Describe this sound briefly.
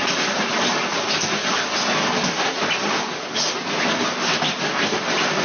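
A Staffordshire bull terrier puppy's claws scrabble and scrape at the slick nylon cover of a bean bag in a busy run of quick scratches and rustling.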